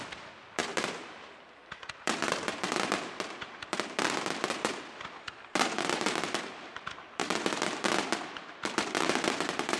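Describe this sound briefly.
Aerial fireworks display: a barrage of shell bursts and crackling stars that starts suddenly and grows denser.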